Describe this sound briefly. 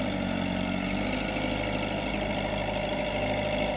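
Diesel engines of road-building machines running.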